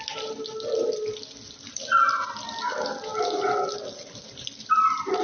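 Dogs in a shelter kennel howling and yelping, two falling cries about three seconds apart, echoing off the hard kennel walls.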